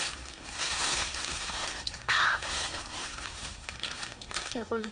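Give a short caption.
Paper crinkling and rustling as a gift parcel is unwrapped by hand.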